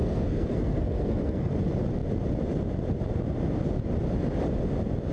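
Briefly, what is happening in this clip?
Steady wind rush over a helmet-mounted camera's microphone on a BMW F 750 GS motorcycle cruising at about 75 km/h, with the bike's engine and tyre noise blended in underneath.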